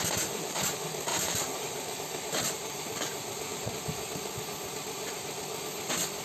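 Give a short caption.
Pneumatic staple gun firing sharp shots in quick clusters of two to four, about twenty in all, fixing upholstery fabric onto a sofa seat cushion, over a steady mechanical hum.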